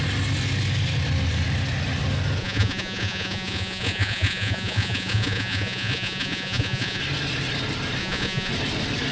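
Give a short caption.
Shore Line East commuter train rolling past close by.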